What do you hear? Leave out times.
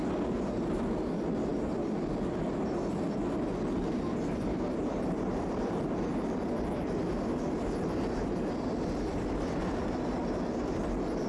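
Moscow Metro train running at speed through a tunnel, heard from inside the carriage: a loud, steady rumble of wheels on rails and tunnel noise.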